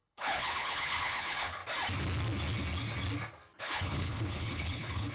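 1983 BMW K100's inline-four engine being started twice in a row. Each time a starter whine with a short falling tone gives way to the engine catching and running for a second or two, and each run cuts off abruptly.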